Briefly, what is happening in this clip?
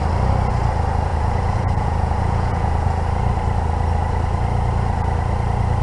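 Motorcycle engine running steadily at low, even speed, heard from a camera mounted on the bike itself, with a steady low rumble and no revving.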